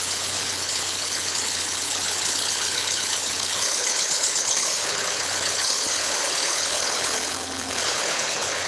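Farmall Super A tractor's four-cylinder gasoline engine running at idle while warming up after a cold start, with a light rattle. Its note changes a little in the second half.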